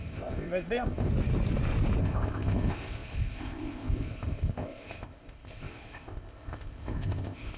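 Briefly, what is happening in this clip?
Mountain bike riding down a rough dirt forest trail: heavy wind on the microphone, and the tyres and bike rattling and knocking over roots and ruts.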